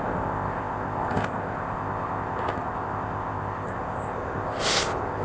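Steady outdoor rumble and hiss, with a single click about one and a half seconds in and a short rustle near the end.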